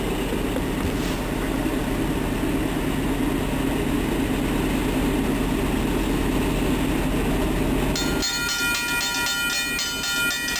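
BNSF diesel locomotive approaching with a steady, slowly building rumble. About eight seconds in, a bell starts ringing rapidly.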